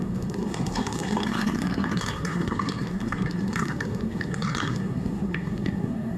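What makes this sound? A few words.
liquid pouring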